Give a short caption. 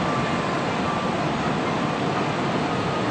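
Diesel engine of a KiHa 125-400 series railcar (ex-Takachiho Railway TR-400) running steadily while the car stands at the platform.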